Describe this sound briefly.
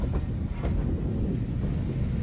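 Heritage railway carriage riding over jointed track and pointwork: a steady rumble with the wheels clicking irregularly over rail joints.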